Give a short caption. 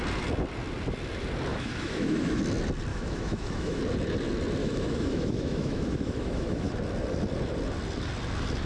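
Steady wind rumble buffeting the microphone of a camera on a moving bicycle, with traffic noise underneath.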